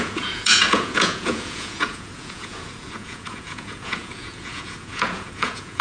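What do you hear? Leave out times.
Scattered clicks, taps and scratches of hands handling the recoil pull starter and pull cord on a Honda GCV160 mower engine.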